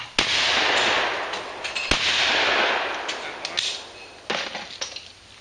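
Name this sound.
shotgun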